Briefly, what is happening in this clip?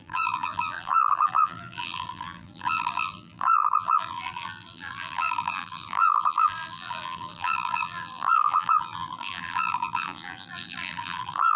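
Zebra dove (local perkutut) cooing.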